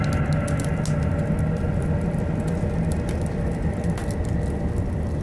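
Wood log fire crackling, with a few sharp pops, over a low steady drone.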